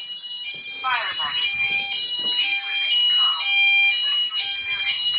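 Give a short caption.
Fire alarm sounders going off after a smoke detector has been triggered in a system test. A loud, steady high-pitched tone sounds in two long blasts, over an alternating stepped-tone alarm and a recorded spoken voice message from a Fire Cryer voice sounder.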